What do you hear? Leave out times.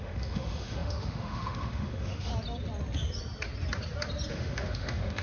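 Basketball game in a large gym: a basketball bouncing on the hardwood court as players dribble, with shouted voices from players and spectators, and several brief curving high squeals over the steady rumble of the hall.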